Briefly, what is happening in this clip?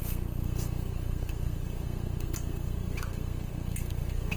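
Close-up chewing of a salad with wet mouth smacks and clicks at irregular intervals. A steady low hum runs underneath.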